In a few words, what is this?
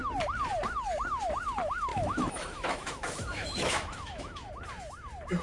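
siren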